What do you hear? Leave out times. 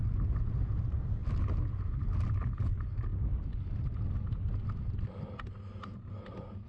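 Mountain bike ridden over a rough trail: heavy wind rumble on the microphone with the clatter and rattle of the bike over bumps.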